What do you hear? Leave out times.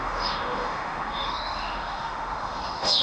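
Outdoor ambience of birds chirping and calling over steady background noise.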